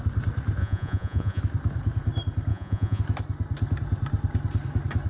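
Small Honda underbone motorcycle's single-cylinder engine running at low speed with a fast, even low beat, cutting off just before the end as it is switched off.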